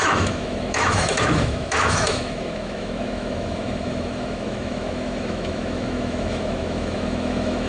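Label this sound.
hand tools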